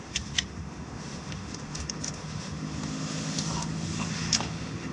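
Light clicks of steel chopsticks against a metal plate of raw beef tartare, then quiet chewing, with a faint low steady hum starting about three seconds in.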